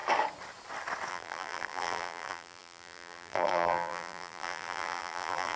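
Patio heater parts and a plastic hardware pack being handled on a metal mesh table: rustling with scattered light clatter, and a louder knock about three and a half seconds in.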